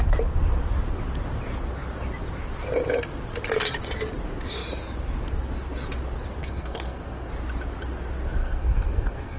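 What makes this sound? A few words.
camp gear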